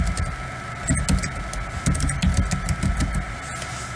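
Computer keyboard being typed on: a scattering of irregular key clicks with soft low thumps.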